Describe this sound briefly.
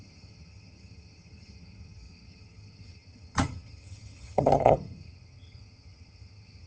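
A few sudden knocks and thumps.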